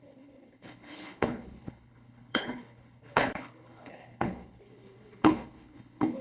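Plates and cutlery being set down on a table: about six sharp clinks and knocks, roughly one a second, some with a short ring.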